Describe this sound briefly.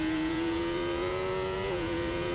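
Sport motorcycle engine at full throttle on track, heard from onboard.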